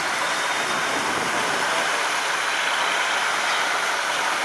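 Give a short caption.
Steady, even rushing of wind, with no distinct calls or knocks.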